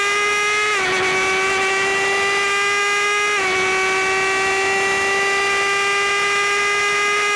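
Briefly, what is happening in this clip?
2008 Suzuki GSX-R1000 inline-four engine at racing revs, with wind rush. It pulls hard through the upper gears, its pitch dropping briefly at each upshift.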